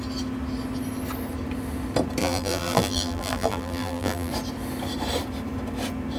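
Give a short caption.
Scattered clicks, knocks and rubbing as an amplifier's metal chassis and parts are handled on a workbench.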